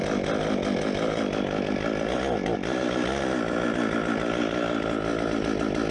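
Stihl MS 391 two-stroke chainsaw running at a steady speed, neither revving up nor dropping.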